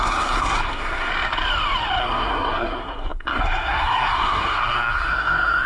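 RC car's motor whining as it drives over dirt: the pitch drops steeply as it slows, the sound cuts out briefly about three seconds in, then the whine climbs again as it speeds up. A low rumble from the tyres on the dirt runs underneath.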